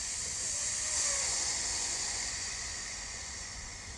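Air hissing steadily out of a high-pressure rubber lifting airbag as it is deflated to lower a heavy load onto cribbing; the hiss swells about a second in and then slowly fades.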